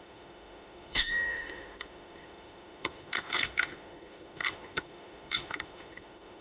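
A single shot from a .177 PCP air rifle, a sharp crack with a short ring after it, about a second in; then a quick series of sharp clicks and clacks, of the kind made when the rifle's action is worked to reload.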